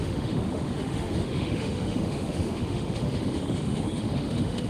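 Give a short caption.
Steady low rushing outdoor noise at an even level.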